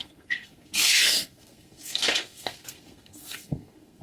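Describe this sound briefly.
A few sharp clicks of handling.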